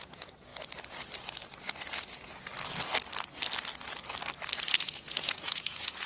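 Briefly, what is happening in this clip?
Clear plastic shrink wrap on a small cardboard box being slit with a scalpel and torn and peeled off by hand, crinkling and crackling.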